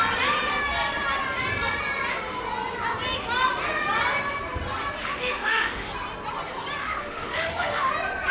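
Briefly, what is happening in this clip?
Many children playing, their high voices shouting and chattering over one another without a break.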